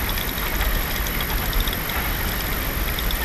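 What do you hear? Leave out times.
Steady rushing of fast-flowing, churning river water, heard faintly.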